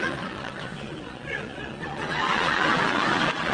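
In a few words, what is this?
crowd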